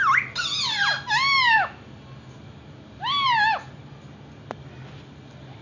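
Indian ringneck parakeet calling: three quick, shrill rising-and-falling squawks in the first two seconds and one more about three seconds in.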